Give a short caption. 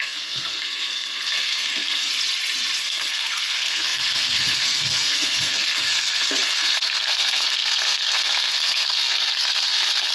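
Pieces of mamushi (Japanese pit viper) and sliced garlic frying in shallow oil in a frying pan.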